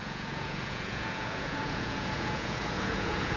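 Jet engine noise from an Emirates Boeing 777-300ER climbing out after takeoff: a steady rushing sound growing gradually louder, with a faint thin whine drifting slightly down in pitch.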